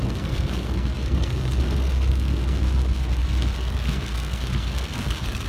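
Heavy rain drumming on a car's windscreen and roof, heard from inside the cabin over a steady low rumble from the car.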